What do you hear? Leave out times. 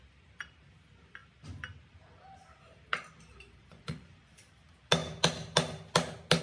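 Meat cleaver striking lemongrass on a wooden chopping board: a few scattered knocks.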